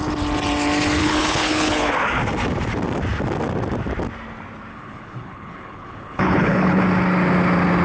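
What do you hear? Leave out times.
Turbocharged VR6 engine of an MK2 Volkswagen Jetta running hard at high revs as the car passes.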